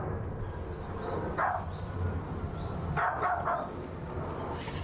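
West Highland White Terrier barking a few short times, the barks a second or more apart.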